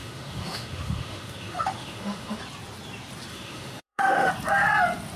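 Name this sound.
rooster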